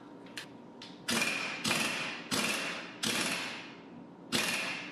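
Porter-Cable pneumatic impact wrench hammering in five short bursts of about half a second each, run on the nut at the end of a ball screw to tighten the bearing assembly back up.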